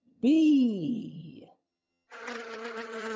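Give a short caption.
Bee buzzing.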